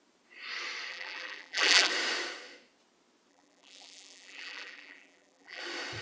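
A man breathing close to the microphone: four faint, airy breaths of about a second each, the second the loudest.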